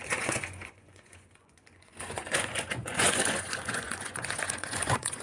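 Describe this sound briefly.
Plastic bread bag crinkling as it is handled and opened, in two spells of crackling with a short quiet pause between them.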